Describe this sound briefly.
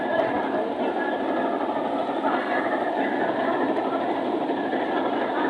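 Fire truck engine driving its water pump to feed the hoses.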